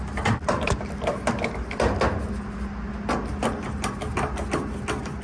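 Torx screws being backed out of a dryer's sheet-metal front panel with a screwdriver: irregular clicks and metallic taps of the bit in the screw heads, two sharper knocks about one and two seconds in. A low steady hum runs underneath.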